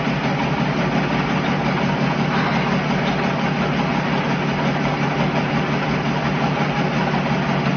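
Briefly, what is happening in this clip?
Metal lathe running with a steady hum, its motor and drive at a constant speed.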